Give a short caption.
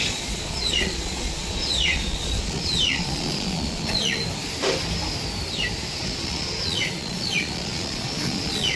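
A cow being hand-milked into a steel bowl.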